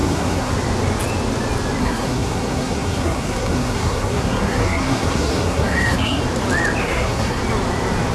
Beselich, Deutschland - bee hive
Beselich, Niedertiefenbach, Ton, former clay pit, bee hive
(Sony PCM D50)